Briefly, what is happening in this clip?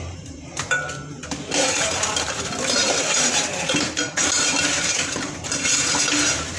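Repeated clinks, knocks and scraping of utensils against a metal pan as fried bread pieces are put into sugar syrup and turned to coat them.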